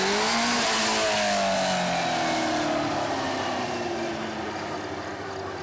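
Motorcycle engine revving, its pitch rising and falling, then dropping lower and fading as the bike rides away.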